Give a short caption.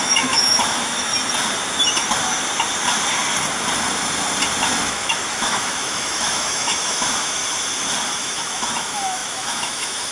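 LMS Royal Scot class steam locomotive 46100 running past with its coaches: a steady hiss of steam over the rumble of the train.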